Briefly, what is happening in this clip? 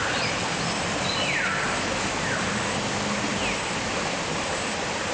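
Forest ambience.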